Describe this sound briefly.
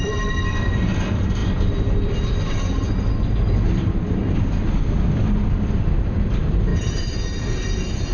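Freight cars of a manifest train rolling slowly past close by: a steady rumble of steel wheels on the rails.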